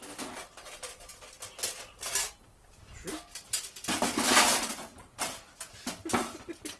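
Thin stainless-steel panels of a folding camp stove clinking, knocking and scraping as they are handled and slotted together, in a string of sharp metallic clicks, loudest about halfway through.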